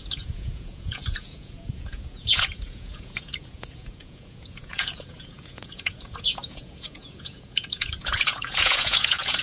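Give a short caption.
Small wet splashes and drips of water from live fish stirring in a shallow metal bowl and a wet fishing net being handled.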